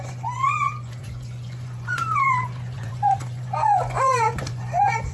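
A baby fussing, with about half a dozen short whiny cries and babbles that rise and fall in pitch, over a steady low hum.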